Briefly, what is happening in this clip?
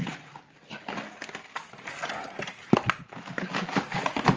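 A Great Dane attacking a cardboard box.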